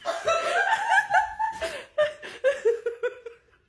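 People laughing: high, gliding laughter at first, then a quick run of short ha-ha pulses falling in pitch that dies away shortly before the end.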